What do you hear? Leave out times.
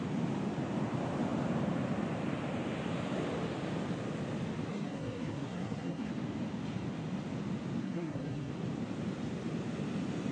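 Atlantic surf breaking and washing up a sandy beach, a steady rush of noise that swells and eases with the waves.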